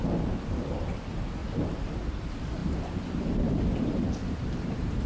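Heavy rain pouring and splashing onto a flat, water-covered surface close by, a dense continuous patter with a low rumble underneath.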